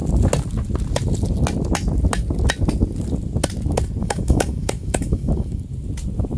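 Sharp, irregular clicks and knocks, a few a second, over a steady low rumble.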